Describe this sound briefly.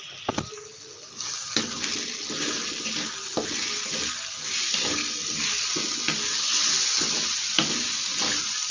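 Blended chilli spice paste sizzling as it is sautéed in hot oil in a wok, with a metal spoon scraping and knocking against the pan many times as it is stirred.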